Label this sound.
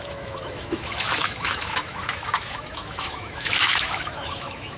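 water splash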